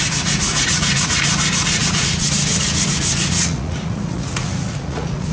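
Sandpaper on a block being rubbed by hand over primer surfacer on a car body panel, in rapid back-and-forth strokes. The strokes stop about three and a half seconds in.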